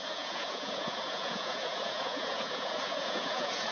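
Steady outdoor background hiss with no distinct source standing out, and a couple of faint brief clicks near the end.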